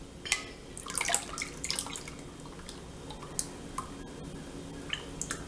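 Lye water poured from a metal pitcher through a mesh strainer into a container of soap oils: faint trickling with scattered drips.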